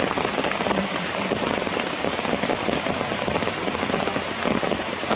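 Steady rain falling on wet rock and leaves: a dense, even spatter of small drop impacts.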